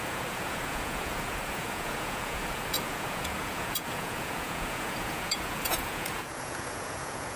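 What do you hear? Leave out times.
Steady rush of flowing water.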